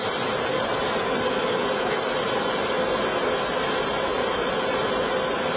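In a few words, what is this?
background noise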